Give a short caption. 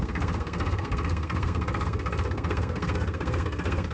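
Powertrac Euro 50 tractor's diesel engine idling steadily, with a fast even firing beat.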